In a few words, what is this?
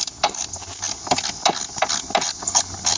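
ratchet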